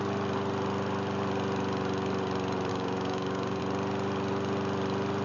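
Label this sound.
lawn mower engine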